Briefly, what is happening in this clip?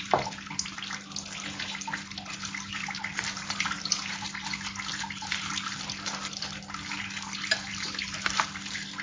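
Orange plastic spatula stirring a wet mashed-tofu batter in a glass bowl.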